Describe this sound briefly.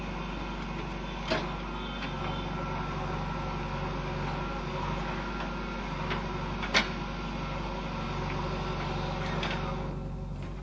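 JCB backhoe loader's diesel engine running steadily under digging load, with scattered sharp knocks and clanks as the backhoe bucket works the soil and stones.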